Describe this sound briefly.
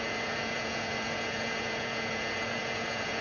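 Electric motor of a juice-bar appliance whirring steadily with a constant hum.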